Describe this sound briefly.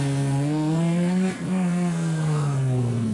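Peugeot 208 rally car engine at full stage pace.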